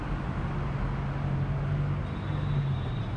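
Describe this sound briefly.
City street traffic: a steady rumble of engines and tyres.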